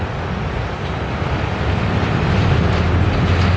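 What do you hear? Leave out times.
New York City Transit bus pulling away across the intersection.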